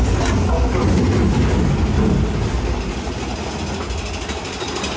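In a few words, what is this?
roller coaster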